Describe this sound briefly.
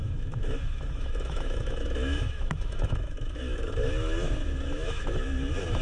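Enduro motorcycle engine heard close up from the bike's onboard camera while it is ridden hard.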